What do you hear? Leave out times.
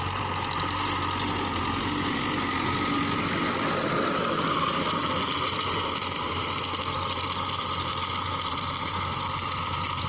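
Farm tractor's diesel engine running steadily under load while pulling a rotary tiller through dry stubble.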